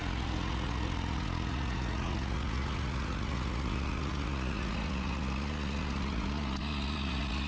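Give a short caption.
Farmtrac 60 tractor's diesel engine running steadily under heavy load as it pulls a disc harrow weighted with three men.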